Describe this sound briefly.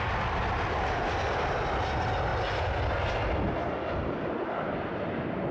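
Rolls-Royce Trent 7000 turbofans of an Airbus A330-900neo at takeoff thrust during the takeoff roll.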